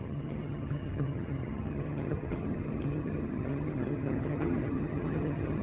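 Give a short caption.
Kawasaki R160B subway train running through the tunnel.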